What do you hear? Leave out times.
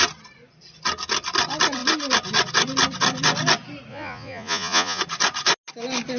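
Beetroot being grated on a stainless steel box grater resting on a steel plate.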